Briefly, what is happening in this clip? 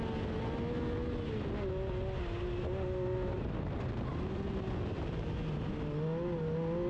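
Race buggy's engine running hard through an autocross run, heard from inside the open cabin. Its pitch climbs under throttle and drops suddenly several times as the driver lifts or shifts.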